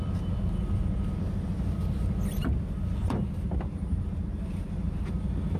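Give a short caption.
Scania R truck's diesel engine idling steadily, a low even hum.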